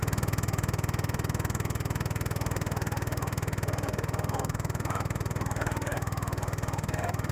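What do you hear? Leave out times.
Outboard motor on a long wooden river boat running steadily under way, a low, even engine hum.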